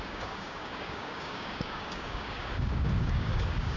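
Outdoor ambience: a steady hiss, then from near three seconds in, wind buffeting the microphone with a loud, uneven low rumble.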